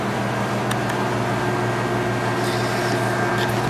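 A steady low mechanical hum, even and unchanging, with a couple of faint ticks.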